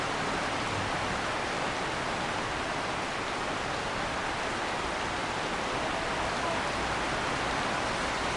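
Heavy rain pouring down steadily, a dense even hiss of rain on the roof and pavement with runoff streaming off the roof edge.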